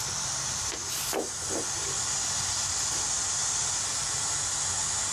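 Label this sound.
hammer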